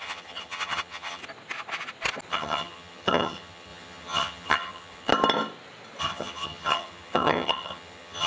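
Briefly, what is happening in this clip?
Metal work on a bare cast-iron engine block: a run of sharp, ringing metallic clinks and knocks.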